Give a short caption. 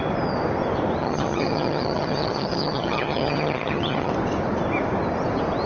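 Birds singing in many short high chirps and whistles over a steady outdoor hiss.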